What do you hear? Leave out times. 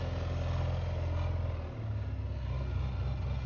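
Diesel engine of a JCB 3DX backhoe loader running under load while lifting and dumping earth.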